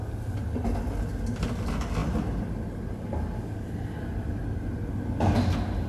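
Old KONE traction elevator car travelling in its shaft: a steady low running hum with a few faint clicks and rattles, then a louder clunk near the end as the car arrives at the landing.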